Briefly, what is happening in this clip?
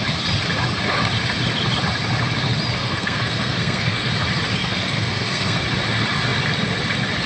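Steady outdoor background noise: an even rushing sound with a low hum underneath and no distinct events.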